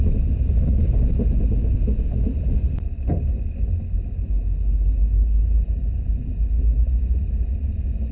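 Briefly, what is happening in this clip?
Old Jeep driving along a dirt road: a steady low engine and road rumble heard from a camera mounted on its hood.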